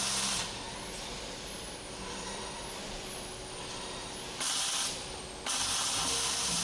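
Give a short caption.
Richpeace mattress protector sewing machine running in three short bursts, each a loud hiss of compressed air over a low motor hum.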